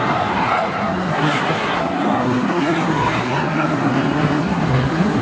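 BriSCA F1 stock cars' V8 engines running hard as the cars race round the track, a loud, dense, continuous engine noise whose pitch rises and falls.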